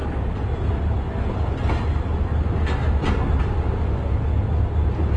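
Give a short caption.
Pakistan Railways passenger coaches rolling past close by: a steady low rumble of wheels on track, broken by sharp clacks at uneven intervals as wheels cross rail joints.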